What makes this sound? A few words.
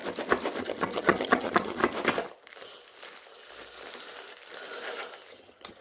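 plastic bag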